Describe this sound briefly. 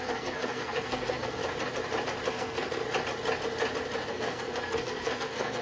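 Milling machine spindle turning a 14-inch PCD flycutter at about 600 RPM, taking a light facing cut across an aluminum Subaru engine block deck: a loud, steady machine drone with a fast regular texture, over the steady hum of the rotary phase converter that powers the mill.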